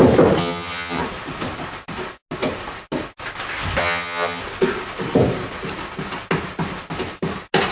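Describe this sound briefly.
Small handling knocks and brush scuffs as epoxy is brushed onto a wooden cleat strip and the tin is handled.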